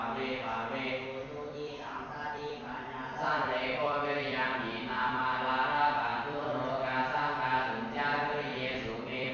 Luang Prabang, Wat Mai, Ceremony
Luang Prabang, Laos